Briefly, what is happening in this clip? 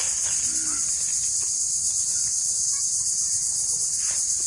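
Steady, high-pitched insect chorus.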